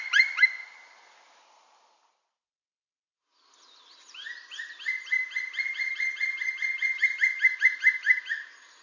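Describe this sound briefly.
Black woodpecker calling.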